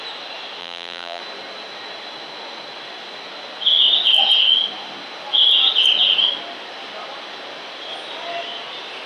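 Recorded bird-chirp guidance sound from a station platform speaker, the chirping audio cue Japanese stations play to guide visually impaired passengers: two loud bursts of high chirping, each just under a second, about three and a half and five and a half seconds in, with fainter repeats later over a steady platform hum.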